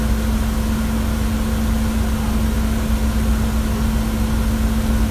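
Steady room tone: an even hiss with a constant low hum.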